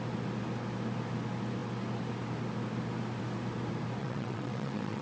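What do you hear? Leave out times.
Steady low hum with a faint hiss, unchanging throughout: room tone.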